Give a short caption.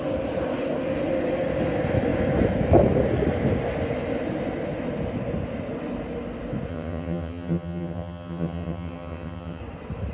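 Intercity passenger train running along the far track and moving away.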